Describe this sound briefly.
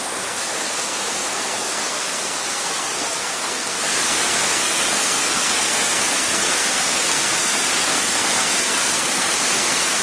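Mountain stream rushing over stones and a small cascade, a steady hiss of running water.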